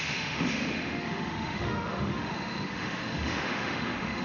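Loud, steady machinery din of a forging shop, with the hydraulic die forging hammer's drive running, broken by a few thuds and clanks: at the start, about two-thirds of a second in, and about three and a half seconds in.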